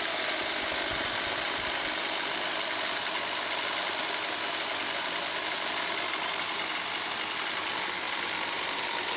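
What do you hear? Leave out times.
Bosch electric drill running steadily, driving a milling attachment's small cutter through a brass workpiece to mill a slot.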